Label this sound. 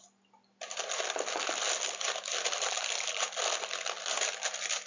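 tissue paper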